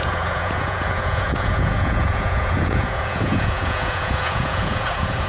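Kubota tractor's diesel engine running steadily under load as it pulls a plough through dry, cloddy soil, with irregular low knocks over the drone.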